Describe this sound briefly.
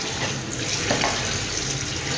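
Water running steadily from a tap into a sink.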